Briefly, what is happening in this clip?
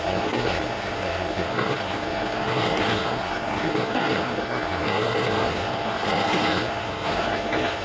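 Kintetsu 1010 series electric train running at speed, heard from inside the car.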